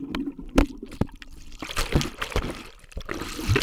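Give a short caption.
Water splashing and gurgling close to the microphone, in irregular surges, with sharp knocks and rubbing from the camera being thrashed about.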